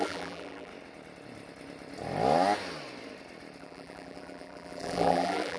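Tanaka two-stroke leaf blower engine blipped three times, each rev rising and falling in pitch and dropping back to idle in between, blowing a strong blast of air.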